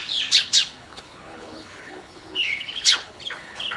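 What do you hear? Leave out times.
Birds chirping and calling in quick runs of short, sharp notes, some sliding down in pitch, with quieter stretches between runs.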